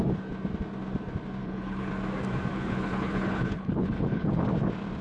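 A steady low mechanical hum, like a motor or fan running, with louder irregular sounds about four seconds in.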